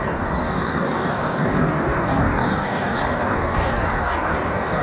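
Steady distant rumble of an Airbus A330's jet engines at take-off power during its take-off roll, with small birds chirping over it.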